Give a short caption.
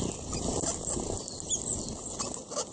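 A flock of red-browed finches giving many short, thin, high-pitched calls while they feed among seed husks, over a soft, repeated rustling and scuffling of small birds moving and pecking in the husks.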